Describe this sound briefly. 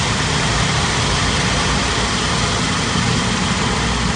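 Mark VII touchless car wash spraying the car with its water jets, heard from inside the car as a steady hiss over a low hum.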